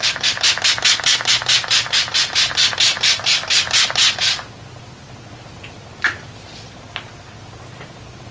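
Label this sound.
spray bottle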